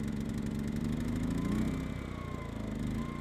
Sound effects > Other mechanisms, engines, machines
Gas Generator idling.